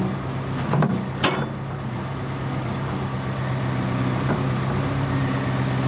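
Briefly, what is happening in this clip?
A John Deere backhoe's engine running steadily under hydraulic load as the boom and bucket swing, with a handful of sharp metal clanks from the arm and bucket linkage.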